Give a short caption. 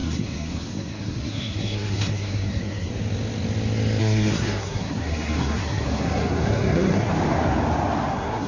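A brush cutter's small petrol engine running, its pitch rising and falling several times as the throttle changes while cutting grass, under heavy wind rumble on the microphone.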